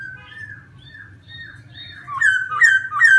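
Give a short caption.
Laughingthrush singing.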